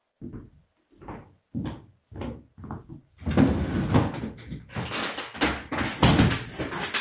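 Footsteps on a hardwood floor, about five evenly spaced steps, then a wooden dining chair dragged and shifted on the floor as a man sits down at the table.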